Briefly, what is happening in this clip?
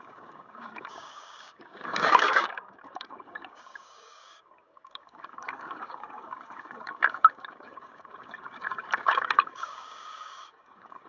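Scuba diver breathing through a regulator underwater: short hissing inhalations through the demand valve alternate with louder, gurgling bursts of exhaled bubbles, several breaths in a row.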